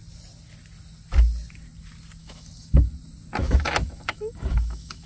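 Several separate thumps, knocks and scrapes as a crawl-space access cover is handled and fitted back over its opening in the brick foundation; the loudest come about one and a half seconds in and near the end.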